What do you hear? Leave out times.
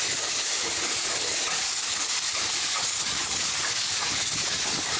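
Merchant Navy class three-cylinder steam locomotive pulling away under power: a loud steady hiss of steam escaping low by the wheels, with its chuffing beating underneath.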